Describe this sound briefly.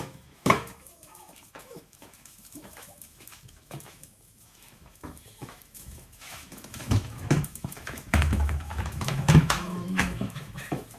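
A pack of small dogs whimpering and moving about while stainless steel food bowls clank together in a stack.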